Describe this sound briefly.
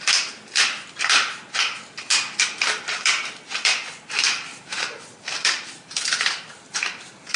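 Hand-twisted spice grinder grinding spice over a bowl.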